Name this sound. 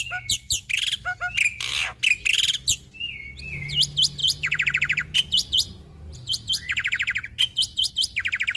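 starling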